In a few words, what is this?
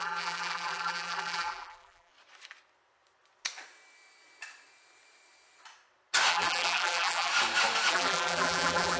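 motorcycle engine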